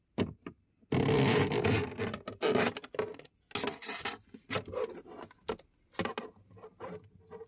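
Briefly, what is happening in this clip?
Scraping, clicking and clattering from a wire-fishing rod, wires and plastic dash trim being handled inside a car.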